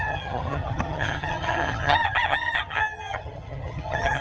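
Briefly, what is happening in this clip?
Several caged gamecock roosters crowing again and again.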